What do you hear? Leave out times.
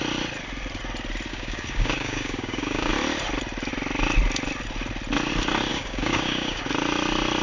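Dirt bike engine revving up and down over and over as the rider works the throttle along a rough trail, with occasional sharp knocks and clatter.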